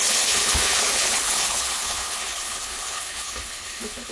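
Blended red chile sauce hitting hot oil in a pot and frying, with a loud sizzle at first that gradually dies down.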